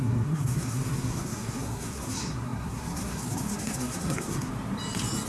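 Marker pen drawing on paper, a steady scratchy rubbing of the tip, with a few small clicks near the end.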